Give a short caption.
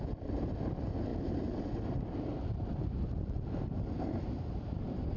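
Wind buffeting an action camera's microphone during a descent down a groomed ski piste. It is a steady, unbroken low rush with the hiss of snow under the rider mixed in.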